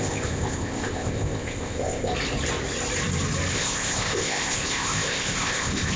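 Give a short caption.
Water running from a handheld shower sprayer into a bathtub, splashing as a dog is washed.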